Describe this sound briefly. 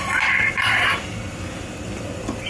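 Metal spoon and utensils clinking against pots and spice containers.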